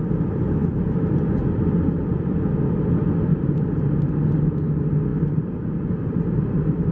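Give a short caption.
Cabin noise of an Airbus A321-231 in descent, heard from a window seat over the wing: the steady drone of its IAE V2500 turbofans and the rush of air, with several steady hum tones.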